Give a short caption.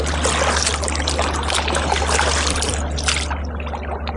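Kayak paddle strokes: water splashing and dripping off the paddle in irregular bursts.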